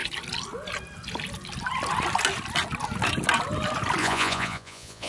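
Water in a large aluminium cooking pot being stirred with a ladle, splashing and sloshing, with a thin stream of cooking oil trickling in at the start; the splashing stops about four and a half seconds in.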